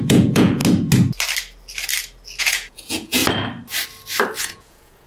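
A meat mallet pounding pork chops through plastic wrap on a wooden board: a fast run of about seven dull thuds in just over a second. Then crisp, separate knife cuts and knocks on a wooden cutting board, roughly every half second, as a chef's knife slices an onion.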